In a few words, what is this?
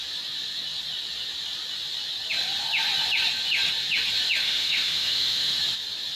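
bird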